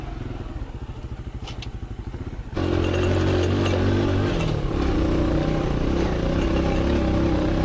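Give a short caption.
Aveta Ranger Max motorcycle's engine running while being ridden off-road.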